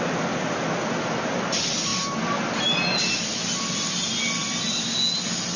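NJ Transit Comet IV passenger coaches rolling slowly past as the train pulls in, with a steady rumble of wheels on rail and short thin squeals from the wheels and brakes. A high hiss comes in briefly about two seconds in, then again from about three seconds on.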